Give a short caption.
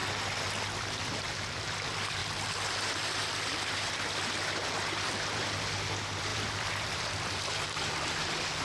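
Steady rush of water from a passing ship's wash, with a low, steady engine hum underneath.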